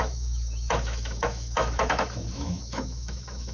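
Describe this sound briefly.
Split bamboo strips clattering and knocking as they are worked into a bamboo frame, a long run of irregular sharp clicks and taps. Insects chirr steadily and high-pitched behind them.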